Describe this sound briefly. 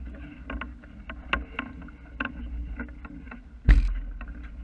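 Water splashing and gurgling along the hull of a small wooden sailing boat under way, with frequent sharp knocks and clicks from the boat and its gear.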